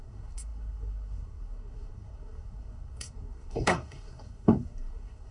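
Metal tailor's shears snipping through polyester batting: faint clicks at first, then two louder snips about three and a half and four and a half seconds in, each sliding down in pitch as the blades close.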